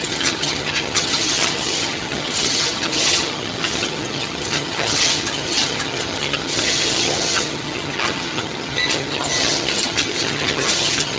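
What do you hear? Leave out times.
Automatic rotary soldering machine (WPM 805) running, a steady mechanical noise with many irregular clicks and clacks from its moving parts.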